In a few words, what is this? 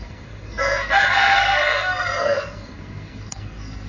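rooster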